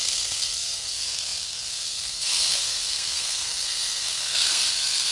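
Whole small fish frying in hot mustard oil in an iron kadhai: a loud, even sizzle starting as the first fish goes in, swelling again twice as more fish are laid in.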